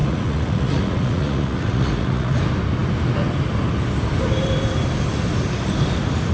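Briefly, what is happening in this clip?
Freight train of empty container flat wagons rolling past, a steady rumble of wheels on the rails.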